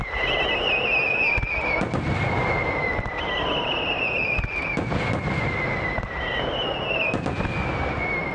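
Starmine fireworks barrage: a continuous rumble of shell bursts with sharp bangs every couple of seconds. Over it, whistling shells give a high whistle that slides down in pitch, a new one about every three seconds.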